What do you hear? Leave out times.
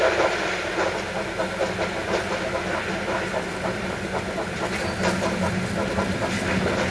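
Electric commuter train (elektrichka) running, heard from inside the carriage: a steady low rumble with faint clicks from the rails, slowly growing louder.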